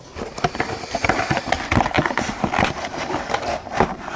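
Trading cards and their packaging being handled by hand: irregular light clicks, taps and rustles, a few sharper ones near the end.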